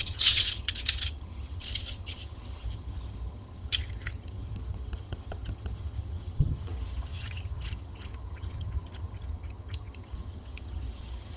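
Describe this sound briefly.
Leaf gelatine being broken up by hand into a glass bowl.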